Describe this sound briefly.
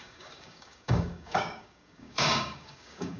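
Drinkware being handled and set down on a bar counter: scattered clinks and knocks.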